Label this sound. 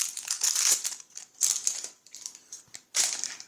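plastic wrapping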